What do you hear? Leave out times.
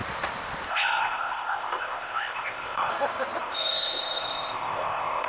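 Players shouting on an outdoor football pitch.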